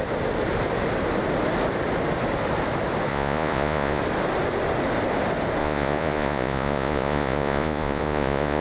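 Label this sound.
microlight engine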